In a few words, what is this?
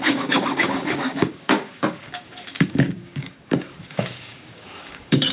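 hacksaw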